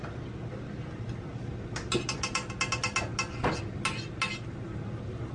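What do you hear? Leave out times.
Light metal-on-metal clinks from a stainless steel candle-wax pouring pitcher with a thermometer probe in it.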